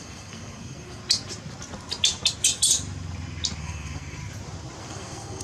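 A quick run of short, sharp clicks and clinks about one to two and a half seconds in, with one more a little later, over a steady low background hum.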